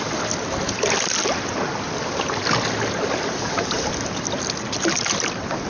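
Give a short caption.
Wooden oars of a small rowboat dipping and pulling through calm water, a few short splashes over a steady watery wash.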